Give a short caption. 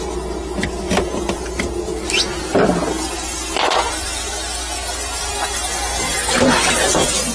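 Handling knocks and clatters under a kitchen sink.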